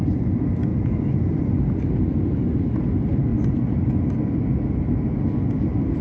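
Steady low rumble of an Airbus A320-family jet's engines and airflow heard inside the passenger cabin during the climb after takeoff, with a faint steady high whine over it.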